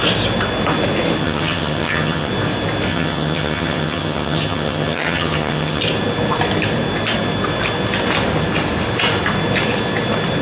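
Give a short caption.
Eating rice by hand: wet chewing and mouth sounds, with fingers mixing food on a steel plate.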